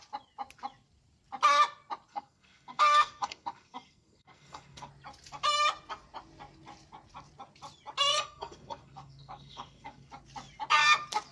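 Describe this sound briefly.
Chickens clucking.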